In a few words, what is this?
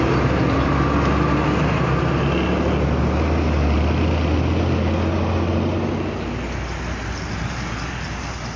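truck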